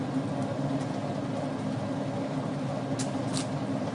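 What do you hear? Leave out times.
A steady low hum with a few held low pitches, under scattered faint clicks and rustles as hands roll pieces of dough into balls on baking paper.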